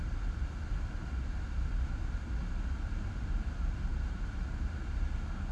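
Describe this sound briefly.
FlowRider sheet wave: a thin sheet of pumped water rushing steadily over the ride surface right at the camera, a loud, unbroken rush with a heavy low rumble.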